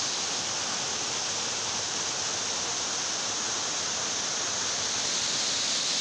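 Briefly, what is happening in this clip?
Waterfall pouring in a wide sheet off a limestone ledge into a plunge pool.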